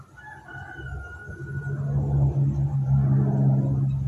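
A drawn-out pitched animal call in the first second and a half, then a low steady hum that grows louder and is the loudest sound by the end.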